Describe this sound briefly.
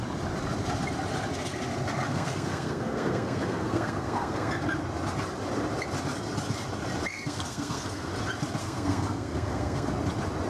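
Container freight train wagons rolling past steadily on the track. The noise fades as the last wagons go by.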